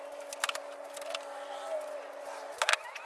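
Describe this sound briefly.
Metal parallel bar clamps being handled and set on a plywood frame.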